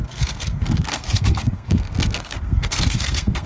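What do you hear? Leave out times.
Black glitter slime squished and kneaded by hand, giving a fast run of sticky clicks and crackles over a low handling rumble.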